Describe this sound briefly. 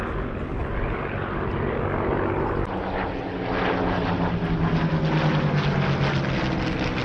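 Two Supermarine Spitfire Mk IXs' Rolls-Royce Merlin V12 engines running overhead in formation.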